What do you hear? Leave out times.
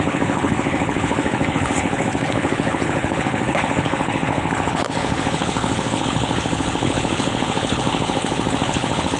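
Rain falling steadily, an even hiss of drops.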